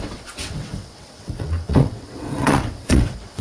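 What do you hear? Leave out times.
Spring-loaded step-down casters being pushed down by foot one after another, each giving a clunk as it lifts the heavy cabinet and locks in place, mixed with boot steps on a plywood floor.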